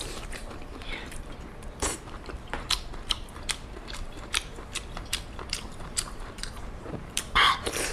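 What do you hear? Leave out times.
Wet mouth sounds of a person biting and chewing braised seafood: many small clicks and smacks.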